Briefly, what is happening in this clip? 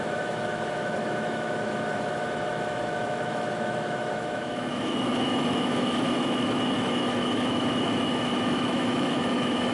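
Herbert No.2 Senior turret lathe running, its spindle drive giving a steady multi-tone whine.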